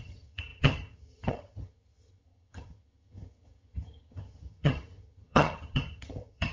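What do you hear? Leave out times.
Wooden rolling pin rolling out a ball of dough on a hard countertop.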